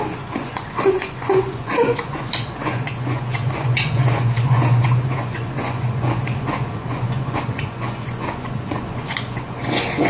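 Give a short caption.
Chewing and biting food close to the microphone, with short clicks of a metal spoon against a stainless steel bowl.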